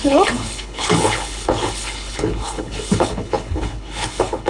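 Gloved hands pressing soft dough into a metal springform tin, with irregular scraping, squishing and light knocks against the pan.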